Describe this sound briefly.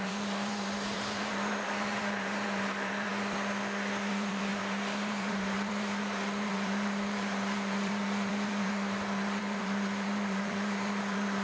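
Vacuum cleaner running loudly, its hose supplying air to drive a Lego model steam engine: a steady motor hum under a rushing of air.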